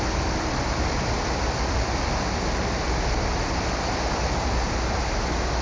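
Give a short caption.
Steady rush of wind over a camera mounted outside a light plane's fuselage in flight, with the Maule M5-180C's engine and propeller drone mixed in underneath.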